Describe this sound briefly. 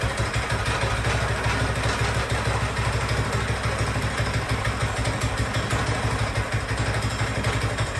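Chopper mini bike's small engine running steadily on its first start, choke on, inside a closed garage. It is bolted straight to the frame without its rubber mounts and shakes a lot.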